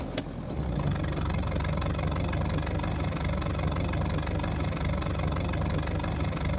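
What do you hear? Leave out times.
Car engine running at a steady idle.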